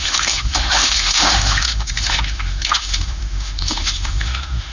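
Water trickling and dripping off a wet cast net as it is handled, with small scattered clicks and rustles of the wet mesh over a steady low rumble. The sound drops away near the end.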